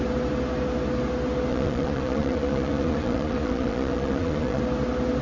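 Steady background hum and hiss with one constant mid-pitched tone, unchanging throughout; no distinct event.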